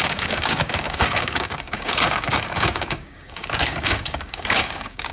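Plastic vacuum-sealer bag crinkling as hands fold and smooth its top, in quick irregular crackles with a brief lull about three seconds in.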